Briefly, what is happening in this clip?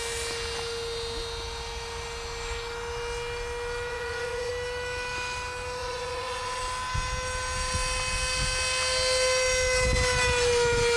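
50 mm electric ducted fan of an RC F-16 jet whining steadily in flight.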